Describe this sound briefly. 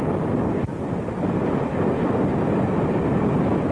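A train running along the track, heard from on board: a steady rumble with wheels clicking over rail joints.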